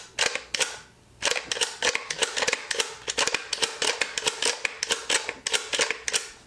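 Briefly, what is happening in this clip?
Plastic one-click butter cutter squeezed over and over.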